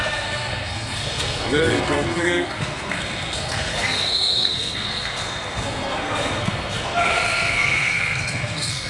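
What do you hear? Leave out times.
Basketball game on a hardwood court in a large gym: a ball dribbling and bouncing, footfalls, and players and spectators calling out, all echoing around the hall.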